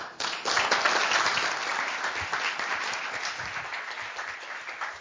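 Audience applauding. It starts about half a second in and dies away over some five seconds.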